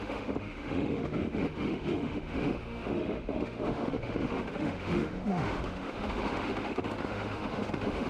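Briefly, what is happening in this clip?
Ibis Ripmo V2 mountain bike riding fast down a snowy trail: a steady rumble of wind and tyre noise, with frequent knocks and rattles from the bike over the bumpy, trampled snow.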